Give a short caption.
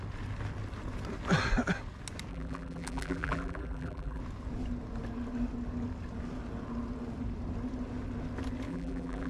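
Mountain bike being ridden along a dirt forest trail: tyre noise and the bike rattling over the ground.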